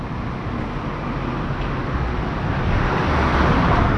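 Road traffic: a car going by, its engine and tyre noise swelling louder through the second half.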